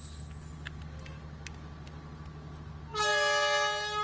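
Diesel train horn sounding once for about a second and a half, loud and steady, starting about three seconds in, over the steady low rumble of the train running, heard from aboard.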